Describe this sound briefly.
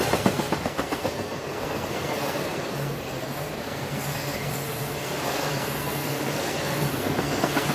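Double-stack intermodal freight train's well cars passing at speed: a steady rumble and rattle of steel wheels on rail, swelling now and then as wheel sets go by close.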